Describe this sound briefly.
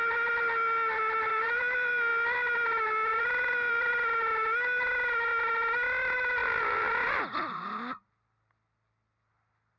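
Brushless motors and propellers of a 5-inch FPV quadcopter heard through its onboard camera: a steady whine whose pitch wavers gently with throttle.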